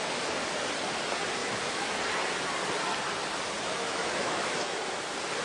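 Fountain water jets splashing into a pool: a steady, even splashing.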